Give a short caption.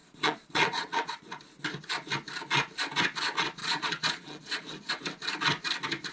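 Wooden stylus scratching the black coating off a scratch-art sheet in quick, short, repeated strokes.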